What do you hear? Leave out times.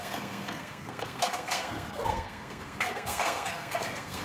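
Automatic PET bottle blow molding machine running.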